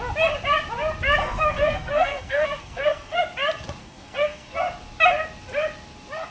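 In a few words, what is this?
dogs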